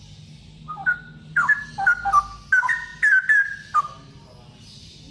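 Male straw-headed bulbul singing a loud phrase of quick, rich whistled notes, many sliding downward. The phrase starts about a second in and lasts about three seconds.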